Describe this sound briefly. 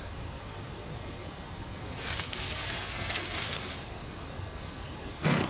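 Steady hiss of background noise.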